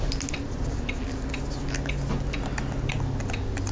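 Light, irregular plastic clicks and taps from a small liquid blush tube being shaken and handled.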